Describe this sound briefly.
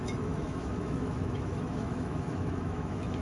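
Food frying in a pan on a gas hob: a steady sizzling rush.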